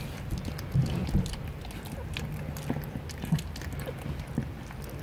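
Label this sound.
puppy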